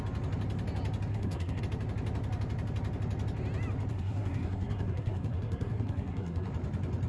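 Motorboat engine running steadily at a constant speed, with a fast, even pulse.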